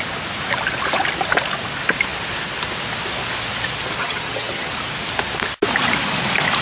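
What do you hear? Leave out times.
Water sloshing and dripping as a person wades through a muddy stream with a plastic bucket: small scattered splashes over a faint steady hiss.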